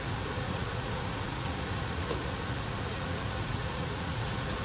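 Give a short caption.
Steady hum and rush of an electric fan running at the workbench.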